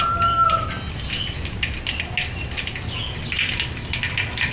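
Dried yellow noodle cracker frying in hot oil in a wok: an irregular, scattered crackle and spit of oil as the cracker puffs up. A rooster's crow trails off in the first second.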